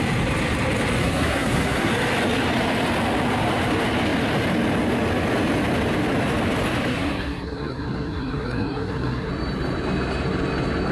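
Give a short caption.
General Electric-designed SAR diesel-electric locomotives, among them 35 Class 35-043 (a GE U15C), running under load as they haul a long train of wagons past, with engine and wheel noise throughout.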